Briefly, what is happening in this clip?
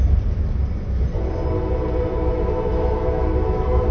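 Steady rumble of a Budd gallery passenger car rolling over the rails, heard from inside the coach.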